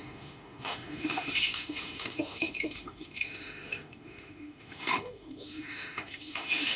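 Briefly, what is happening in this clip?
Boiled goat intestines being scooped out of a steel kadhai with a wire-mesh strainer: the broth splashes and drips back into the pan, with about four sharp clinks of metal on metal.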